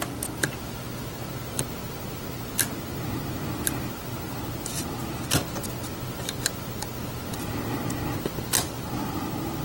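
Scattered small clicks and ticks of a hobby knife's blade tip against the hard plastic of a model passenger car, as small pieces are worked into place; two sharper clicks stand out, about five and a half and eight and a half seconds in.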